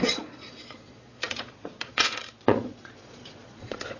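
Small metal parts, a brushless motor and its prop adapter pieces, clinking as they are picked up off a glass-topped kitchen scale and set down: four short, sharp clinks spread over a few seconds.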